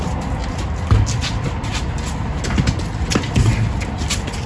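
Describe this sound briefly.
A volleyball being struck and played back and forth.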